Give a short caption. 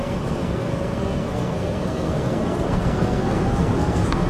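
Airbus A380's Engine Alliance GP7200 turbofans heard from inside the cabin over a steady low rumble.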